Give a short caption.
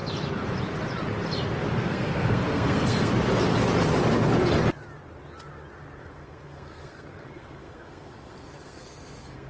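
Outdoor ambience of birds calling over a steady noise.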